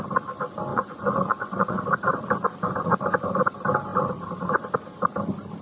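Pencil scratching across drawing paper in quick, irregular short strokes, faint.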